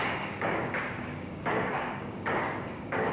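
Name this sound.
table tennis ball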